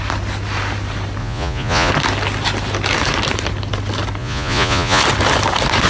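Paper and cross-stitch fabric being handled and folded: irregular rustling and crinkling, with a sharp tap about one and a half seconds in.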